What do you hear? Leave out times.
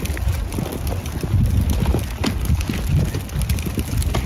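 Stroller being pushed along a concrete sidewalk: wheels rolling with low, uneven rumbling, a scattering of sharp clicks and the pusher's footsteps.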